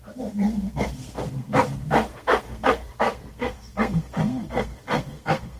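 Mastiff-type dog panting faintly, in quick even breaths about two or three a second.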